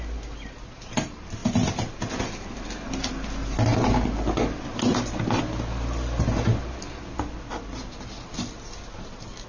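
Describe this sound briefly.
Scissors cutting and scraping through packing tape on a cardboard box.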